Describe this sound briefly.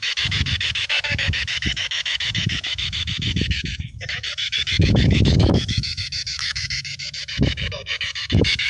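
P-SB7 spirit box radio sweeping through stations: a fast, choppy hiss of static played through its small plug-in speaker. A few low thumps break in.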